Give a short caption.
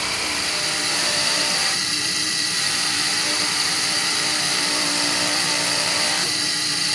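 Belt grinder running steadily as a Bowie knife's pakkawood handle is shaped against the belt.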